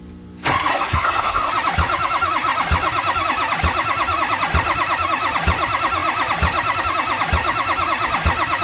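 Ford 6.0-liter Power Stroke V8 diesel cranking on its starter without firing, starting a little under half a second in: a steady starter whir with an even, rhythmic compression pulse. It is cranked with the oil filter out to check oil flow, and no oil comes up: the engine has no base oil pressure.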